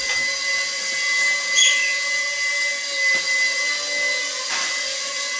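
Walkera QR Ladybird V2 mini quadcopter's small coreless motors and propellers whining steadily in flight, the pitch wavering slightly with throttle changes, heard up close from the craft itself.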